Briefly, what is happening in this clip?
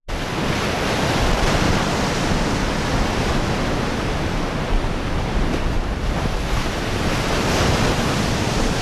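Large gale-driven lake waves breaking and surging against concrete breakwater blocks and the shore, with strong wind buffeting the microphone.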